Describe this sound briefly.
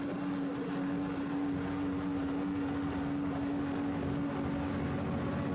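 Diesel engine of a TKM200-10 amphibious backhoe running steadily under throttle.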